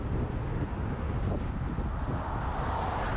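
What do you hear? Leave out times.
City street traffic: cars passing one after another over a steady low rumble.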